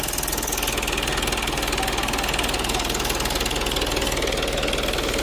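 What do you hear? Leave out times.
Mahindra tractor's diesel engine running steadily, with an even, knocking firing beat.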